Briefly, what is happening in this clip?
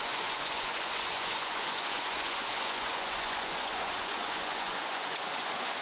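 Shallow rocky mountain stream rushing steadily over stones and small cascades.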